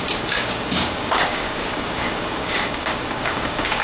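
Scattered light clicks and taps from hands fitting a lug nut onto the wheel of an RC monster truck, with a few sharper clicks about a second in and a small cluster near the end.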